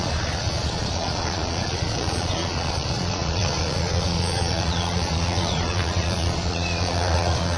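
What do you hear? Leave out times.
Evening outdoor ambience: a steady insect hiss over a low steady hum.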